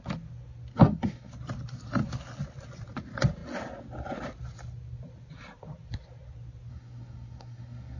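Savannah monitor struggling with a white rodent in its jaws on coconut-fibre bedding: irregular scrapes, rustles and knocks, the loudest about a second in, dying away after about five seconds over a steady low hum.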